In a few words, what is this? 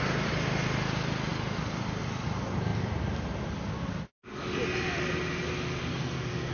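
background noise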